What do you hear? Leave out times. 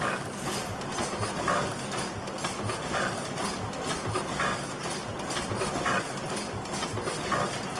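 Row of automatic platen letterpress printing presses running, a steady dense mechanical clatter of many quick clicks and clanks.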